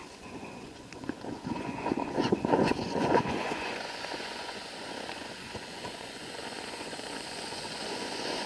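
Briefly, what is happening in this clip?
A black nylon food bag rustling in bursts as hands press the air out of it and fold it shut to make it airtight.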